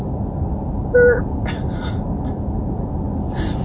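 A woman gives one short hummed "mm" about a second in, over a steady low rumble inside a car's cabin, with a few faint small clicks after it.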